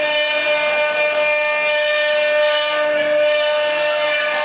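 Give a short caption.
Eight-spindle CNC wood router with rotary axes carving wooden legs: the spindles' steady high whine over the rasp of the bits cutting wood.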